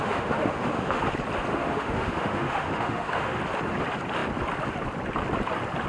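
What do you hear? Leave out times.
Steady wind noise buffeting the microphone, mixed with water rushing along the hulls of a sailing catamaran under way.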